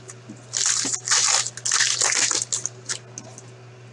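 Foil hockey card pack wrappers crinkling and tearing as packs are handled and opened, in a few rustling bursts that start just under a second in and die away about three seconds in.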